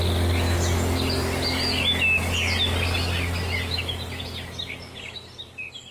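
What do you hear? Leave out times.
Small birds chirping and twittering over a low, steady hum.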